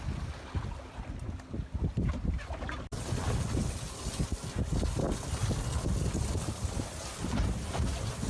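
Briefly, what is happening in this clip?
Wind gusting over the microphone aboard a small boat at sea, with water moving against the hull.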